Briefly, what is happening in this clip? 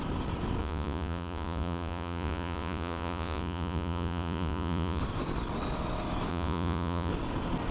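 Royal Enfield Classic 350's single-cylinder engine running steadily at highway cruising speed, mixed with a steady rush of wind and road noise.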